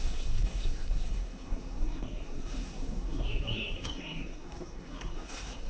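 Outdoor ambience: a steady low rumble on the microphone, with a short burst of bird chirps about three and a half seconds in and a few faint clicks.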